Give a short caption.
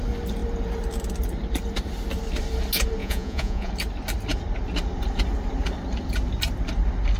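Close-up eating sounds: chewing, with many small clicks and taps of a wooden spoon against a stainless-steel food container, over a low steady rumble.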